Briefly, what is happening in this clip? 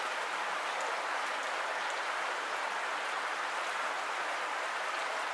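Steady rushing of a shallow creek running over rocks.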